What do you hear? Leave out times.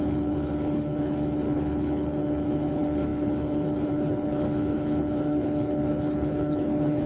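Boeing 737-800's CFM56-7B turbofan engines during the climb after take-off, heard inside the cabin over the wing: a steady drone with a strong hum and several fainter held tones above a rushing noise.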